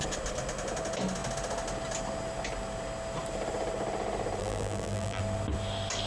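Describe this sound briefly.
Wurlitzer 1015 jukebox record changer at work: its motor hums steadily while the mechanism clicks and clunks as it picks a 78 rpm record from the stack and raises it on the turntable to the tone arm.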